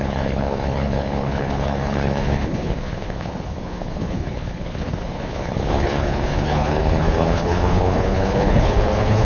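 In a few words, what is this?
scooter engine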